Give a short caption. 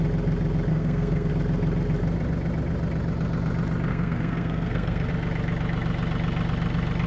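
Branson 2515H compact tractor's diesel engine running steadily while its front loader hydraulics lift about 2,000 lb of concrete on pallet forks. The engine note shifts a few times during the lift.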